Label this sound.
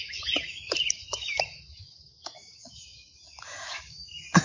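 bird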